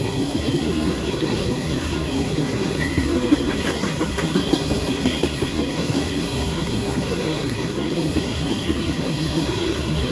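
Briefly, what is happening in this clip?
Freight train of empty oil tank cars rolling past, a steady rumble of steel wheels on the rails.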